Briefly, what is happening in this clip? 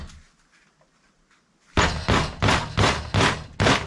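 A mallet striking a differential carrier to drive a heat-expanded carrier bearing onto it: scattered knocks.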